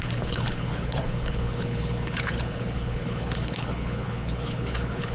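Metal spoon and fork clinking and scraping against a grilled prawn's shell and a ceramic plate, a scatter of light clicks. Under it runs a steady low hum.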